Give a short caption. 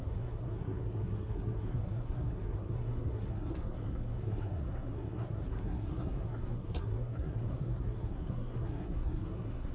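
Scania R450 lorry's 13-litre inline-six diesel running steadily under way.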